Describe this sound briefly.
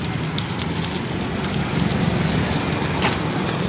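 Flat cakes frying in oil on a wide metal pan, a steady sizzle.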